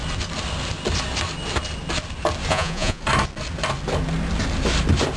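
Small brush working glue into a row of split bamboo strips for a fly rod: a run of irregular brushing strokes, with a sharper knock near the end.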